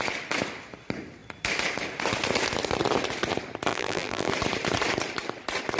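A string of firecrackers going off on the street. A few separate bangs come first, then from under two seconds in a dense, rapid crackle of explosions runs for about four seconds and stops abruptly near the end.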